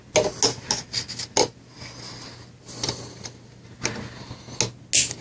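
Sharp clicks and snaps of small hand tools working the throttle pull wire on a model airplane's throttle linkage: a quick run of clicks early on and two more near the end, the last a loud crisp snap.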